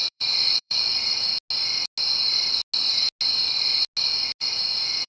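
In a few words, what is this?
cricket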